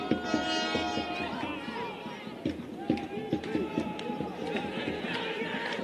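Players' voices calling out across a football pitch, with scattered spectator voices behind them. One louder, drawn-out shout comes about a second in.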